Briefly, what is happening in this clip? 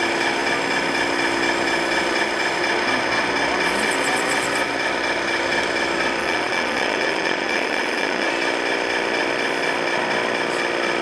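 Steady whine and hum of small electric motors running on radio-controlled model trucks, holding one even pitch throughout.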